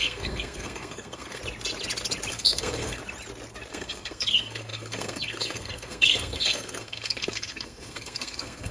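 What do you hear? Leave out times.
A flock of budgerigars chirping in many short, sharp calls while they feed on fresh grass, with rustling and wing flutters among them.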